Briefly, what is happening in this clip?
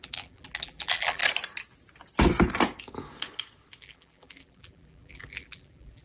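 Small clicks and taps of pens and plastic being handled on a desk, in short clusters.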